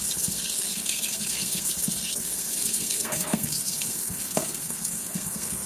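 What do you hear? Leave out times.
Glowing molten material poured from a crucible into pool water, setting off a loud, steady sizzling hiss as the water flashes to steam around the stream.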